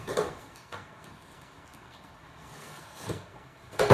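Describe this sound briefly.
Cardboard shipping boxes being handled and opened, with scattered knocks and rustles.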